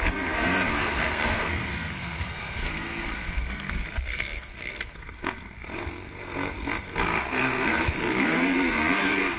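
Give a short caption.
Dirt bike engine on a motocross track, revving hard and shifting repeatedly, its pitch climbing and falling again and again with short drops where the throttle comes off.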